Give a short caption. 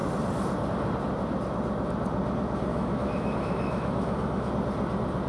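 Diesel trains at a station platform: the steady running of an HST power car's diesel engine, with a CrossCountry Class 221 Voyager diesel unit approaching on the near track.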